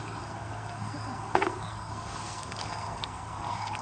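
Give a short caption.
Water sloshing and splashing as hands grope through a shallow, muddy ditch, with a few sharper splashes.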